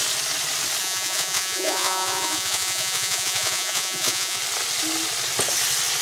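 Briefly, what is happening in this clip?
Skewered meat frying in a metal wok over a gas burner, giving a steady sizzle. A metal ladle stirs in the pan.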